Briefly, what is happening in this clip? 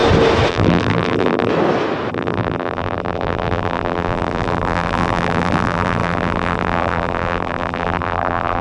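British Airways Airbus A320neo twin-engine jet airliner passing low overhead on final approach.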